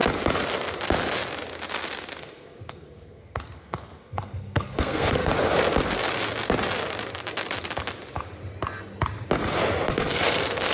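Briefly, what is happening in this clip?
Aerial fireworks going off: sharp bangs of shells launching and bursting over a crackling hiss. They come in three volleys.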